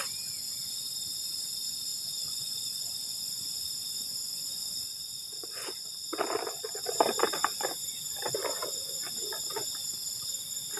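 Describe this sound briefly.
Steady night chorus of crickets and other insects: a dense high trill in several layered bands.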